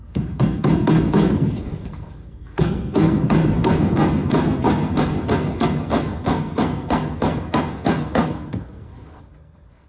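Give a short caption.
Claw hammer driving a fastener into a wooden beam.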